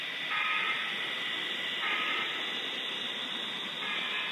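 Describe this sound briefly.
HO scale model train running on the layout.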